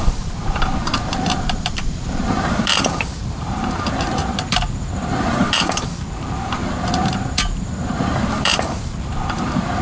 Rowing Machine With Hawk
From a session on the rowing machine outside with a Hawk in the backround.